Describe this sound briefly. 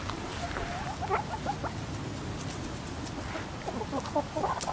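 Hens clucking softly in scattered short calls, a few at a time, with a few faint ticks among them.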